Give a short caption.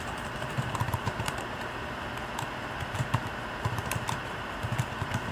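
Typing on a computer keyboard: uneven bursts of keystrokes with short pauses between them, over a steady low hum.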